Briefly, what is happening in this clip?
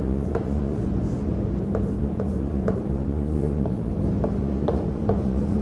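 Chalk on a chalkboard: irregular sharp taps and short strokes as bond-line structures are drawn, over a steady low hum.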